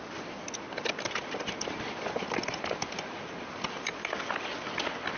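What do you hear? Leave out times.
Scattered, irregular clicks and taps from a nut driver and small parts being handled at a pickup's steering column and gear-selector housing, metal and plastic knocking together.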